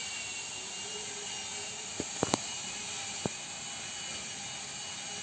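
A steady whirring hiss, with a quick cluster of three short clicks about two seconds in and one more click about a second later.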